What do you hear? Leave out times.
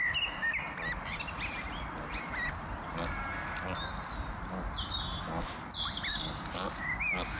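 Small birds chirping and twittering in short, scattered calls over a low, steady background rumble.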